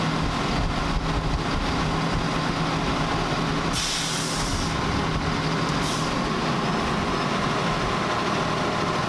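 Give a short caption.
Heavy armored truck's diesel engine running as the truck pulls out and moves slowly.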